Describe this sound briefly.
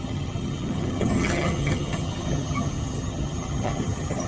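Nagano Electric Railway stainless-steel electric multiple-unit train rolling slowly past. Its wheels knock a few times.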